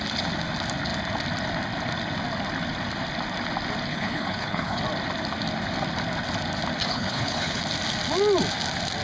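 Hot oil in a turkey-fryer pot sizzling and bubbling in a steady hiss as a whole turkey is lowered in and the oil foams up, over the propane burner. Near the end comes a short, loud call that rises and falls in pitch.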